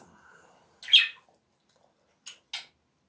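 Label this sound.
pet bird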